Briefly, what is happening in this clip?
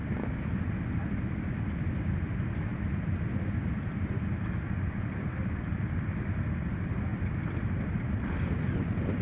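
Many motorcycle engines idling together in a packed crowd of bikes, a steady low rumble.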